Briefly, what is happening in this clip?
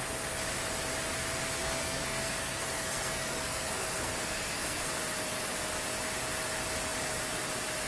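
Wind rushing over a wing-mounted camera on a flying radio-controlled model Spitfire, with the plane's motor and propeller droning at a steady pitch that drifts slightly up and down.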